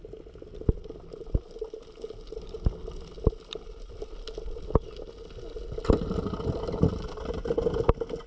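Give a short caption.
Water sloshing and bubbling with many scattered sharp clicks over a steady low hum.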